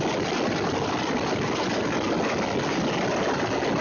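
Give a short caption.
SNJ-2 warbird in flight: its Pratt & Whitney R-1340 radial engine running steadily under a loud, even rush of air.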